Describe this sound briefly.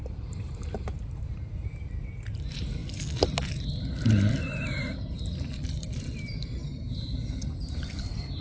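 Someone eating and chewing, with scattered short clicks and scrapes, over a steady low outdoor rumble.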